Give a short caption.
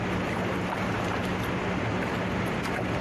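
Steady rush of water from a large waterfall and the river around the kayak, with a low steady hum underneath and a few faint scattered ticks.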